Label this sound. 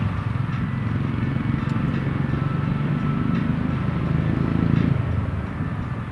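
go-kart engine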